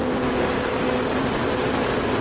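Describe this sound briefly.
A boat's motor running steadily, heard from on board, with an even, unchanging drone over a hiss of water and wind.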